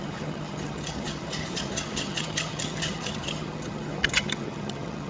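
Light metallic clicking and ticking of hand tools and small screws on a K-126 carburettor as its throttle-plate screws are driven back in. Two sharper clicks come about four seconds in, over a steady low hum.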